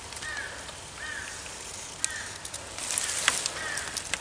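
A bird calling faintly in a repeated series of short, arched notes, over quiet woodland background.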